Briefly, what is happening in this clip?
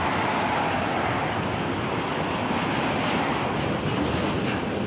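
Double-stack intermodal freight train's well cars rolling steadily past on steel rails, a continuous heavy rumble and rattle of wheels and cars.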